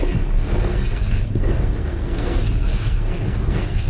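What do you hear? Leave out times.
Crushed, powdery gym chalk being crumbled and rubbed by hand, giving soft, irregular crunches and dry rustling over a steady low hum.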